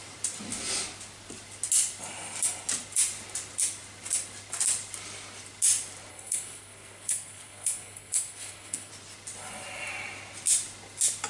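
Bonsai root scissors snipping through the roots of a Japanese maple during root pruning at transplant: a string of sharp, irregular snips, more than a dozen, spaced about half a second to a second apart.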